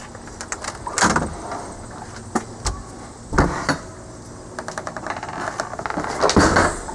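Front door being opened and shut: a series of latch clicks and knocks, the loudest about two-thirds of the way through.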